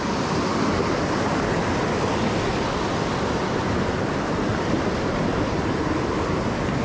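Whitewater rapids of a mountain river rushing, a loud, steady wash of noise with no breaks.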